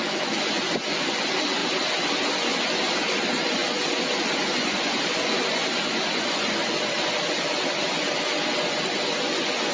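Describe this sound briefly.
Three-layer CPP cast film extrusion line running: a steady, loud machine and air noise with a faint high whine and a fainter hum that wavers in and out.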